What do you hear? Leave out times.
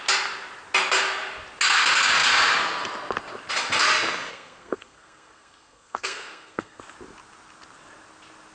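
Airsoft guns firing on full auto in rapid bursts.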